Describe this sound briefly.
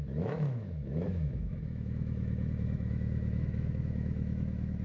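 Suzuki Hayabusa's inline-four engine breathing through an aftermarket SC Project exhaust, idling steadily.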